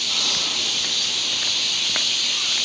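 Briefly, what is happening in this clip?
Steady high-pitched outdoor hiss with a few faint, light clicks scattered through it.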